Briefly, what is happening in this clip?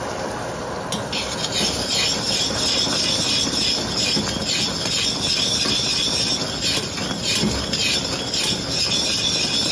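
Molten caramel in a stainless steel saucepan hissing as hot butter and cream are poured in.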